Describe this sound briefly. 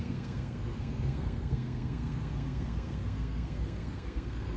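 Street traffic: car engines running nearby, a steady low engine noise with no sharp events.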